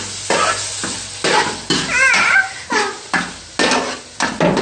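A utensil scraping and knocking in a pot, about two strokes a second at an uneven pace, with a brief high-pitched call about two seconds in.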